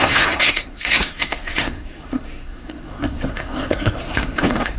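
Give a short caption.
Handling noise of a magnetic phone case with a glass privacy screen: scattered clicks, taps and rustling scrapes as the case and glass are pressed and turned in the hands.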